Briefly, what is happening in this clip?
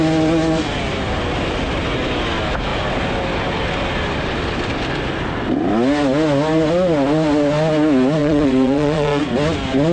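A KTM SX 250 two-stroke motocross bike's engine, heard close up from the bike itself as it is ridden hard. Its pitch climbs again and again as the throttle is opened and drops back between, over steady wind and riding noise.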